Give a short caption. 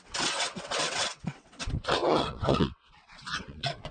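Sheet-metal panels, grille and coil of an air-conditioner condenser unit clanking and scraping as they are pulled apart.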